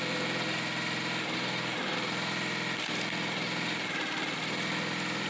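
Small engine of a hydraulic log splitter running steadily while the ram pushes a round of wood against the wedge; about three seconds in the wood splits with two sharp cracks a fraction of a second apart.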